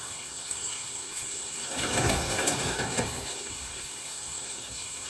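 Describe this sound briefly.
Steady background hiss with a faint high whine and a low hum.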